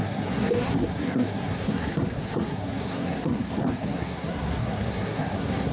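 Wooden cooking stick knocking and scraping against a metal pot while stirring stiff ugali (maize-flour porridge), about two or three knocks a second, stopping about three and a half seconds in. A steady hiss runs underneath.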